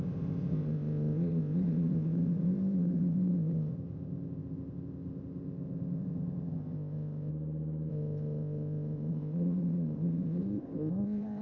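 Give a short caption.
Volvo S60R's turbocharged five-cylinder engine through a muffler-less exhaust with a Dynomax Bullet resonator, heard from inside the cabin. It idles steadily.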